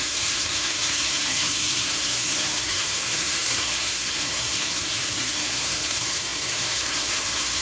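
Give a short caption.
Pieces of rui fish frying in onion masala in a nonstick pan, a steady sizzling hiss, with a wooden spatula turning and scraping them. A faint steady hum runs underneath.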